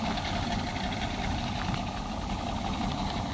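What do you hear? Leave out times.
Yamaha outboard motor idling steadily, a continuous low hum with no change in speed.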